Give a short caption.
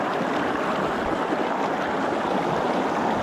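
Small rocky stream rushing over boulders in shallow rapids.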